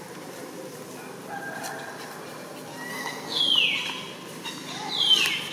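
Two short, high-pitched animal calls about a second and a half apart, each sliding sharply down in pitch.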